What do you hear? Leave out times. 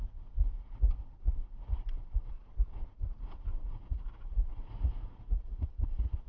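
Mountain bike ridden fast over a rough dirt and grass trail, heard from a camera on the rider: a continuous low jolting and wind buffeting on the microphone, with many quick knocks from bumps.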